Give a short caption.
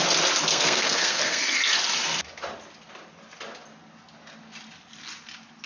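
Kitchen handling sounds at a toaster: bread slotted into a two-slice toaster and a scattering of short clicks and knocks from the toaster and toast.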